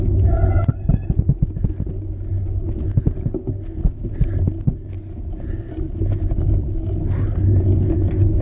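Cyclocross bike riding over a rough, snowy, muddy dirt track: a steady low rumble with many irregular sharp knocks and rattles as the bike jolts over the bumps.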